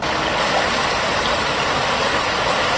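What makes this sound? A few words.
river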